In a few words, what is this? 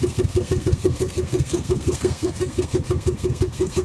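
boat engine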